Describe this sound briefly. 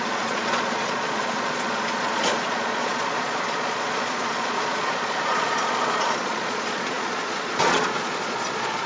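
Kubota tractor engine running steadily while a round baler works rice straw, its gears and chains clattering.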